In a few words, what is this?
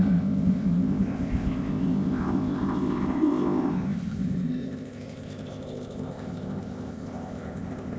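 race car engine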